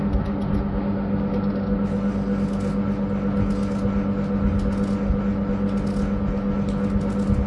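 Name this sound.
knife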